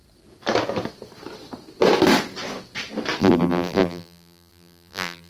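Small containers and tools being handled on a paper-covered bench: a few short knocks and rustles spaced out, the loudest about two seconds in, as the dye jar is opened and a small glass bottle and a pipette are set out.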